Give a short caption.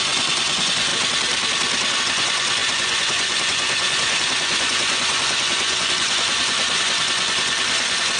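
IBM 1403 impact line printer printing continuously at speed, a loud, dense, cacophonous mechanical chatter, while it runs the powers-of-2 demonstration printout.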